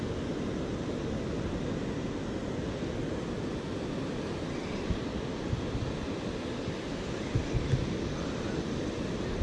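Ocean surf washing onto a sandy beach in a steady rush, with wind buffeting the microphone and a few low thumps near the end.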